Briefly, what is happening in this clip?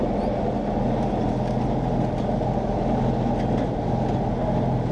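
Compact tractor engine running steadily under load while mowing grass.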